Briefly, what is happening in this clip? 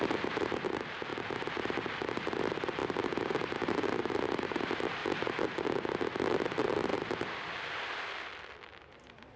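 Fireworks display: aerial shells bursting in a dense barrage of rapid pops and bangs.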